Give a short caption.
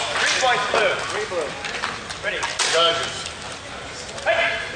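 Nylon longsword blades striking each other in a sparring exchange.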